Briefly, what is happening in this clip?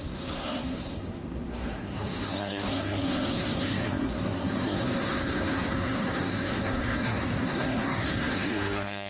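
Handheld laser rust-cleaning gun working over a rusted steel grate: a steady buzz with a hiss and crackle as the rust is burned off.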